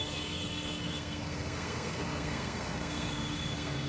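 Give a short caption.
Diesel engines of John Deere farm tractors running as they drive past at close range in a slow procession.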